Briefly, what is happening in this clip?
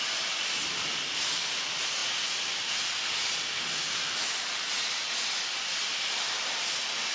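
Plasma arc welding torch on an automatic tank welding machine, running a seam on a stainless steel tank with a steady hiss.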